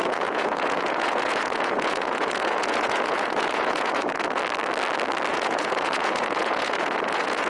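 Wind blowing across a phone's microphone on an open beach: a steady, loud rush with irregular crackling buffets. Ocean surf breaking underneath.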